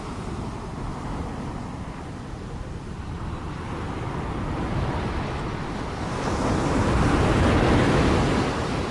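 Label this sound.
ocean waves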